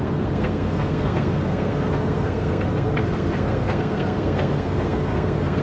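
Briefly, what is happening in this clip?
Amphibious excavator's diesel engine running steadily, a low drone with a steady higher whine over it and scattered clicks and clanks from the machine.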